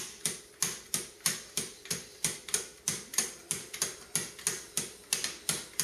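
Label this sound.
knife sharpener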